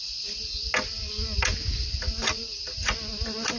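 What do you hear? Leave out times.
Steady high-pitched insect buzz.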